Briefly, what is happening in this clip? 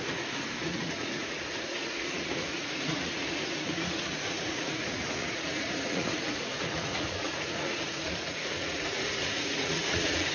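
Electric model trains running on metal layout track: a steady whirring of motors and rattle of wheels on rails.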